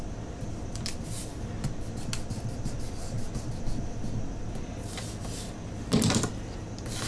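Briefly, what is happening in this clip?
Light clicks, taps and rustles of paper planner pages and a sticker sheet being handled on a desk.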